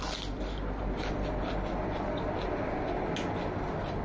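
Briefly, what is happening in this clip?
Close-miked eating sounds: chewing and biting while eating rice and fried chicken by hand, with a few sharp clicks and crackles.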